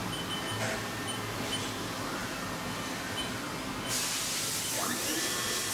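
Spindle of a Haas VF-3 vertical machining center spinning up with no cut being made, a steady mechanical whir with a thin high whine. About three and a half seconds in, a loud hiss joins it along with a faint rising tone.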